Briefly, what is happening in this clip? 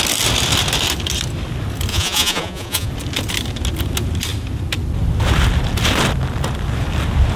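A thin clear plastic ground sheet crinkling and rustling as it is shaken out and spread over leaf litter.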